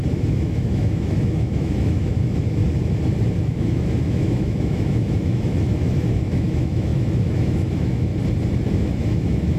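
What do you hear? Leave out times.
Steady low drone of the cabin noise inside a Boeing 747-8 airliner, the even sound of its four GEnx engines and the airflow, unchanging throughout.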